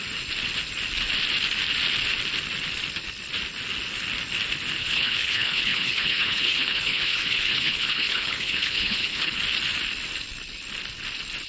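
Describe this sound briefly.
Mountain bike riding on a sandy dirt road: a steady hiss of tyres on the dirt with rattling from the bike.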